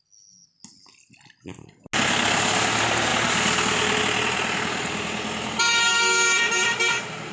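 A utility vehicle passes close on a wet road, its engine and tyres hissing on the wet surface, starting suddenly about two seconds in. About six seconds in its horn sounds: one beep of just under a second, then two short toots, as the vehicle drives off.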